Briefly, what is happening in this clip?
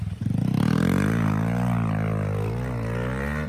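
Pit bike engines revving up and down in repeated surges.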